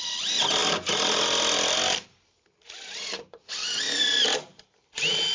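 Cordless drill driving deck screws into wooden deck boards: three separate runs, the motor whine rising in pitch as each one starts. The first run lasts about two seconds, the second is shorter, and the third begins near the end.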